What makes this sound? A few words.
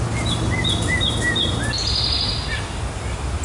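songbird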